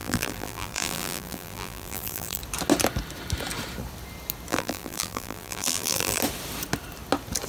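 Handling noise from a clear plastic tub being tipped and shaken out: a scattering of sharp plastic clicks and taps, with light rustling of the dry moss packing as it slides out. The loudest click comes about two-thirds of the way through.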